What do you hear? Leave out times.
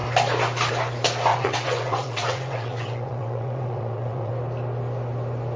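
A toddler splashing and patting bathwater in a tub.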